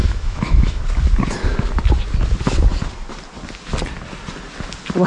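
Footsteps on a paved trail, a steady walking pace of soft footfalls, with a low rumble on the microphone through roughly the first half.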